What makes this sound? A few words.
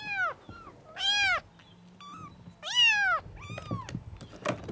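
kitten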